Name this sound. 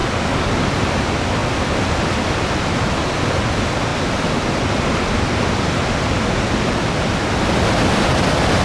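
river rapids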